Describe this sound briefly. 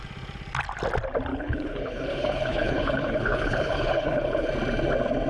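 Briggs & Stratton lawn-mower engine pushing a homemade pontoon boat, heard underwater through a waterproof camera housing: a steady muffled engine hum mixed with the rush of water and propeller churn.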